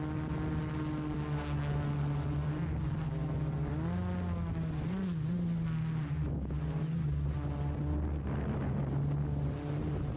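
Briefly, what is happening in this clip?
A quadcopter's electric motors and propellers, heard up close from on board: a steady, loud buzzing whine whose pitch wavers as the throttle changes.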